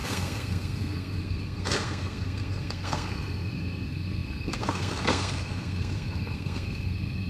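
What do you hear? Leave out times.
Steady high chirring of night insects, broken by a few sharp knocks and clicks.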